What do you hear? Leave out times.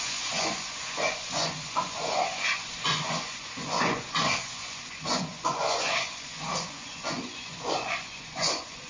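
Food sizzling in a hot frying pan.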